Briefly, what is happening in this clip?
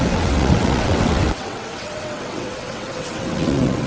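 Thunderstorm.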